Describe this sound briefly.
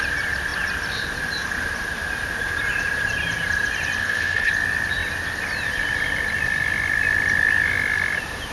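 Frogs trilling in a steady chorus of long, high trills.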